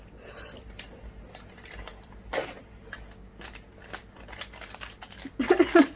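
Small plastic sweet wrapper crinkling and clicking in the fingers as it is handled and opened, in scattered short ticks, with a louder rustle about two and a half seconds in.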